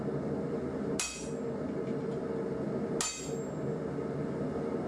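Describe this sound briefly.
Hand hammer striking the top die of a spring fuller on an anvil, fullering a hot steel bar.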